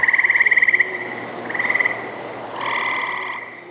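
Frog trilling: three short pulsed trills, each under a second long, with a fourth starting at the end, over a faint steady low hum.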